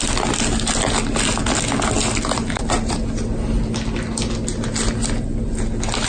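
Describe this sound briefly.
Thin disposable plastic food-prep gloves and dry nori crinkling and rustling as a sushi hand roll is filled and rolled.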